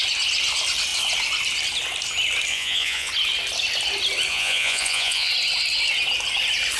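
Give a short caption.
Nature soundscape of birds calling.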